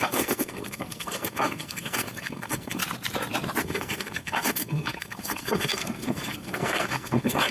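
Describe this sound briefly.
A person eating chilli-hot noodles fast: irregular slurps, chewing and breaths in quick succession, fairly quiet.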